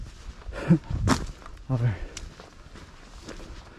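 A hiker's footsteps on a dirt trail strewn with dry leaves, with a sharp step about a second in. Brief voice sounds from the hiker come around one and two seconds in.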